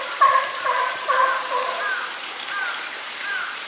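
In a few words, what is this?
bird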